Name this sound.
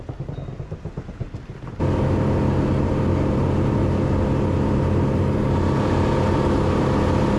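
engine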